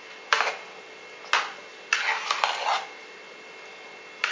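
A ladle scraping and knocking against the sides of an aluminium pressure-cooker pot as thick, nearly cooked ragi kali (finger millet porridge) is stirred: four short strokes, the third one longer.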